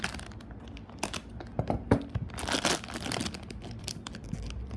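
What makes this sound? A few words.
foil packet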